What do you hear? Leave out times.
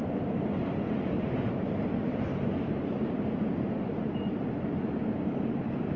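Siemens R160B subway car running at speed through a tunnel, heard from inside the car: a steady, loud rumble of wheels on rail.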